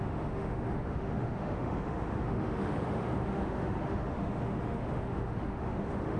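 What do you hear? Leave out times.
Car ferry Katsuragi under way out of port: a steady low drone of the ship's engines mixed with rushing wind and water, unbroken throughout.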